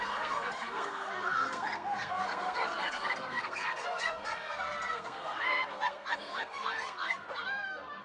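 An audience laughing, many voices overlapping in a sustained wave of laughter.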